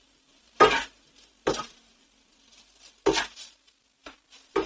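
Wooden spatula stirring cooked rice in a non-stick frying pan: about five short strokes against the pan, with near silence between them.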